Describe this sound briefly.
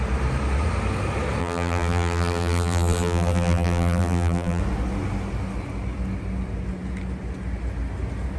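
Road traffic: passing cars with a steady engine and tyre rumble.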